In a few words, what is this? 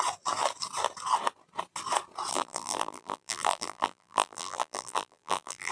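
ice chewing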